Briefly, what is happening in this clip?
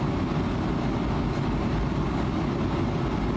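Steady cabin noise of an airliner in flight, the engines and airflow making a loud, even rush.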